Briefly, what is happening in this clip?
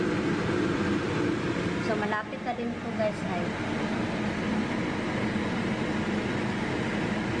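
An electric air fryer runs with a steady fan hum.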